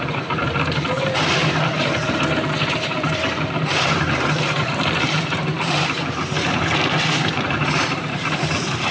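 Concrete mixer running steadily with its drum turning, a constant low hum. Over it, shovels scrape and throw gravel and sand into the mixer's loading skip several times.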